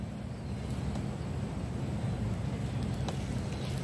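Low, steady background rumble with a single faint click about three seconds in.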